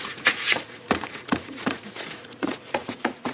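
Puppies scrabbling and shifting about in their box close to the microphone: rustling with irregular clicks and scratches.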